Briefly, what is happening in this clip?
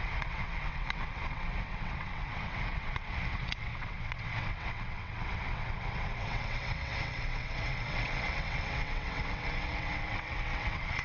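Wind and road roar on a bumper-mounted camera at track speed. Under it the Subaru WRX STi's turbocharged flat-four is faintly heard rising in pitch and dropping back several times as it runs up through the gears.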